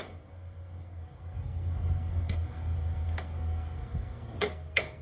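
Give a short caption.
Hammer blows on a bearing driving tool, starting a tight-fitting new transmission output-shaft bearing onto the shaft of a 1937 Terraplane pickup.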